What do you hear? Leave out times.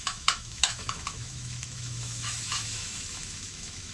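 Food sizzling in a pan on a small gas burner while a metal spoon stirs it, scraping and tapping against the pan.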